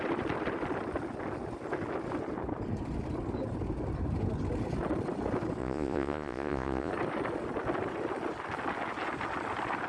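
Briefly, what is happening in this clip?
Car driving at highway speed.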